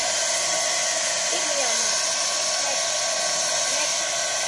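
Handheld electric hair dryer running steadily: a constant rushing blow of air with a steady hum underneath.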